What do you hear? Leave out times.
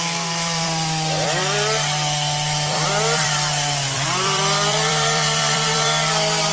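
Stihl chainsaw cutting through felled tree logs at full throttle, its engine note held steady under load for long stretches.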